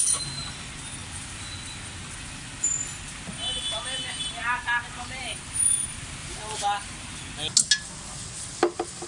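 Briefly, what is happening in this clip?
Hand wrenches clinking and clanking on steel front-suspension parts as nuts and bolts are loosened, over a steady low shop and traffic rumble.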